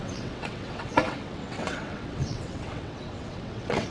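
A long-handled digging tool striking into the ground at the base of a fence post being dug out, with a sharp hit about a second in and another near the end. Birds chirp faintly in the background.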